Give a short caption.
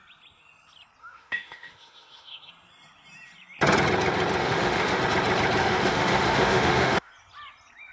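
Small birds chirping over outdoor background noise.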